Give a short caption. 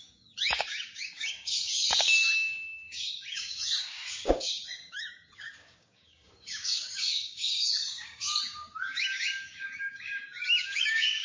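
A flock of cockatiels calling, with repeated harsh chirps and screeches.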